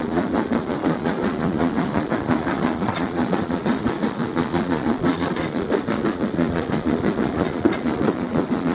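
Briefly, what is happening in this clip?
Southern Railway S15 class 4-6-0 steam locomotive No. 847 running at speed, heard from its cab: a steady, busy running noise with constant clatter of wheels on the track.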